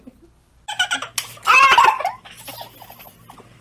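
People laughing: a loud burst of laughter starts about a second in and dies down a second later, with more laughter right at the end.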